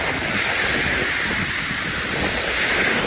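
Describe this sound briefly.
Wind buffeting the microphone over the wash of small waves lapping on a lagoon beach, a steady rushing noise with a gusty low rumble.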